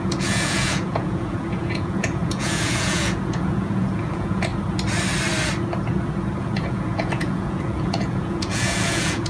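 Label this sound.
electric screwdriver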